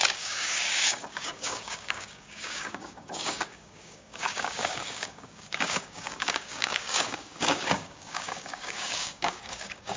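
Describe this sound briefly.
Paper and plastic rustling and crinkling as a cellophane-wrapped pack of kraft paper envelopes, sheets of A4 paper and a large B4 kraft envelope are handled, in irregular loud crackles.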